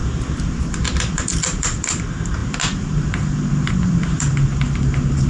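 A quick, irregular run of light clicks and taps, loudest about one and a half and two and a half seconds in, from metal carburetor and intake parts being handled as the carburetors of a 1975 Honda GL1000 Gold Wing are fitted by hand onto the intake manifold.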